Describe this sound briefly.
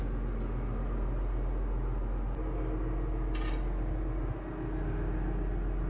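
Steady engine-room machinery hum, heard from inside a ship main engine's scavenge air receiver, with several held low tones.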